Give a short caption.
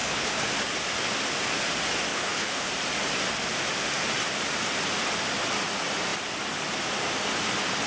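Hailstorm: a steady dense hiss of hail and rain falling on parked cars and tarmac.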